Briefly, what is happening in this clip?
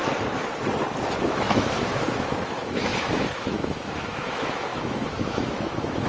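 Choppy sea waves washing and splashing in the shallows, with wind blowing across the microphone; a handful of waves break louder than the rest.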